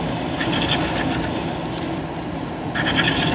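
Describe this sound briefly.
Pencil scratching on paper in short runs of sketching strokes, with a couple of light ticks, faint over a steady low hum.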